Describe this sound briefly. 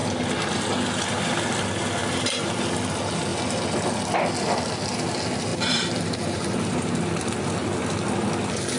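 Dashimaki tamago egg batter sizzling steadily in a pan over high heat, with a steady low hum beneath. Occasional sharp clicks and taps of utensils against the pan come scattered through it.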